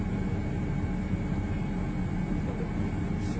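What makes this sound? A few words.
machine hum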